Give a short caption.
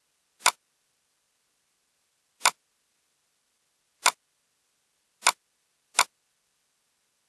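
Computer mouse clicks, about a dozen sharp single clicks at irregular intervals.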